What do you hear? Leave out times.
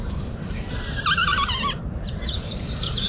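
Songbirds singing in a string of short, high warbling phrases with pauses between them, over a steady low background rumble.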